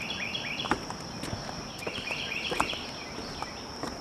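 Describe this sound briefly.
Woodland morning ambience.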